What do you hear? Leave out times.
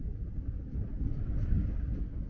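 Seoul subway train running: a steady low rumble.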